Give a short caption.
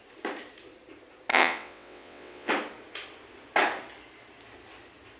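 Wooden chair legs knocking down onto a tiled floor as the chair is rocked and tipped with a person standing on it.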